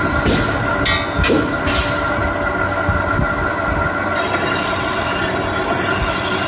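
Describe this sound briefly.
Automatic circular pipe-sawing machine running with a steady whine.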